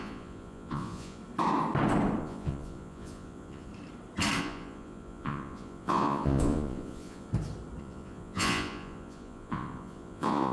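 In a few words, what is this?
tennis racket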